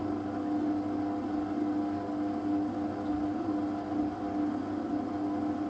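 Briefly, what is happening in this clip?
Asko 12605 front-loading washing machine on its long spin, running with a steady, unchanging whine.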